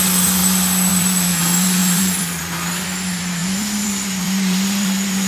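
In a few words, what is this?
truck engine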